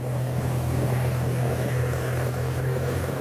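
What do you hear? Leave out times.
Cessna 172's piston engine and propeller running at taxi power, a steady drone heard from inside the cockpit.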